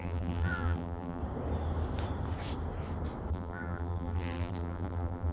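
Three-week-old silver Persian kitten giving two short, faint squeaky mews about three seconds apart, over a low steady hum.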